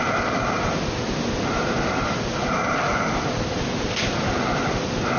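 A man's steady, rhythmic breathing, each breath a soft hiss, as he lies deeply relaxed under hypnosis. There is one sharp click a little after four seconds in.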